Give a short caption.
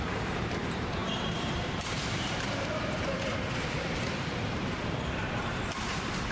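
Badminton rally in a large, echoing sports hall: racket strikes on the shuttlecock and short squeaks of court shoes on the floor over a steady, loud hall din.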